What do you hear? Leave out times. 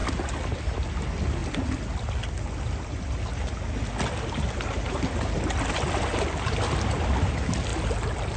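Small sea waves lapping and washing at the shoreline, a steady rushing wash that swells and eases a couple of times.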